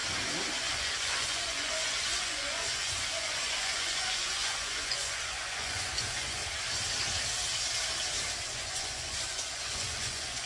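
Chinese broccoli (gai lan) sizzling as it is stir-fried in a wok over a gas burner: a steady hiss.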